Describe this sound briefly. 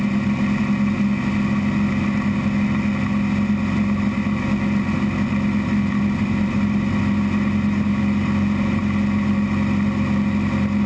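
Zlin aerobatic plane's piston engine and propeller droning steadily, heard from inside the cockpit.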